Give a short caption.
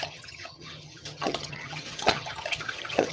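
A block of compressed sand being crushed and crumbled by hand into a tub of water: gritty crunching and crackling as it breaks, with splashing and a pouring hiss of grains dropping into the water.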